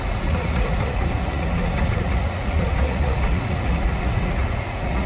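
Magnetic IDEX 3D printer, a converted FlashForge Creator Pro 2 with pancake stepper motors, running mid-print: a steady mechanical hum with a low drone.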